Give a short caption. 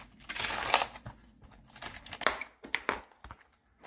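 Outer leaves being torn off a fresh head of green cabbage: crisp tearing and crackling as each leaf snaps and peels away from the head, in a run of separate bursts with short pauses between them.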